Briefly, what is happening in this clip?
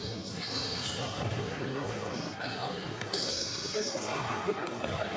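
Live sound of a basketball game in a large gym: a basketball bouncing on the hardwood floor, sneakers squeaking in short high chirps, and players calling out, all echoing in the hall.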